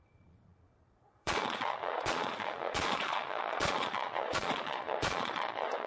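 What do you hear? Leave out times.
A short high beep.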